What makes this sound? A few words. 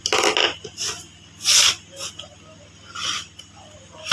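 laptop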